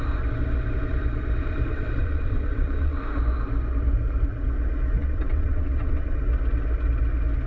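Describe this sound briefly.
Harley-Davidson Road King Classic's V-twin engine running steadily while the motorcycle cruises, heard close up from a camera mounted on the bike, with a strong low rumble.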